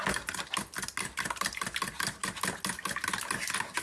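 A fork beating eggs and vegetable oil by hand in a plastic mixing bowl, its tines clicking against the bowl in a rapid, even rhythm of about six strokes a second.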